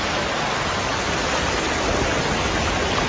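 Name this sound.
surf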